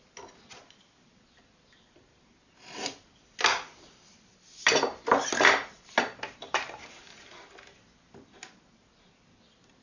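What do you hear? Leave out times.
Tools and pieces being handled on a workbench: a few light knocks.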